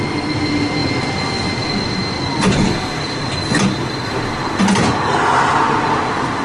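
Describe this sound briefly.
Toyohashi Railroad T1000 tram running along street track, a steady rumble of wheels and running gear with a faint steady whine.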